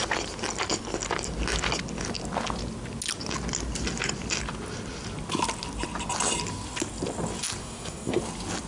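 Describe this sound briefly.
Close-miked chewing of sushi rolls: a steady run of short wet clicks and crunches from the mouth.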